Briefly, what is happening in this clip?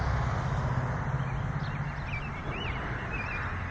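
Steady low outdoor rumble, with faint, high bird chirps scattered through it.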